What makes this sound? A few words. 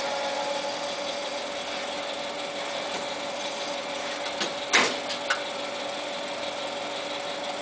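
turret lathe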